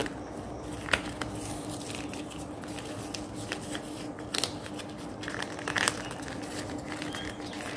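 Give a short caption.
Paper being folded and creased by hand while an origami ninja star is put together: soft crinkling with irregular sharp paper crackles, over a steady low hum.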